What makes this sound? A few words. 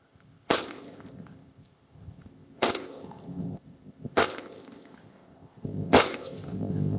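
handgun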